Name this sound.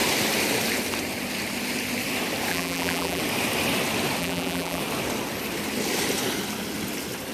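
sea waves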